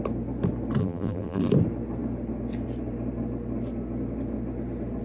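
Light handling noises of a butter package and knife: a few faint clicks and taps, with one dull thump about one and a half seconds in, over a steady low hum.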